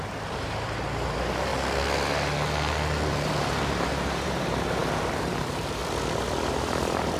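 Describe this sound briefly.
Small propeller airplanes taxiing by, engines running steadily.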